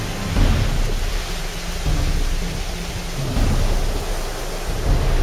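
Ocean surf breaking and washing up the beach, under a heavy low rumble that swells and fades every second or so.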